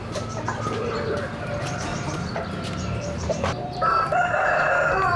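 A rooster crowing once, one long call starting about four seconds in.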